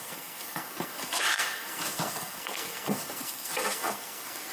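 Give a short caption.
Gloved hands working a new rubber air spring bellows into its mount at a car's rear axle: scattered rubbing and rustling, with a few sharp knocks.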